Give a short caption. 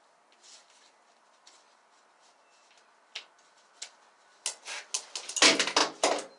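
Work on a stuck screw in a metal door hinge.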